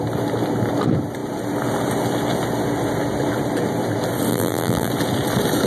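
A 2004 Ford F-150 pickup's door slammed shut about half a second in: a single loud bang, followed by a steady background hiss.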